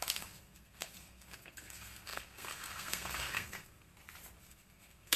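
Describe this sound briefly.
Plastic packaging crinkling and rustling as a lip tint is worked into a plastic pouch and the pouch is pushed into a plastic bubble mailer. Short crackles and taps come first.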